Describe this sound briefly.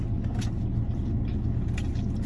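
Steady low hum of a parked car idling with the air conditioning on, heard inside the closed cabin. Scattered small clicks and crunches come from eating crunchy fried chicken wings.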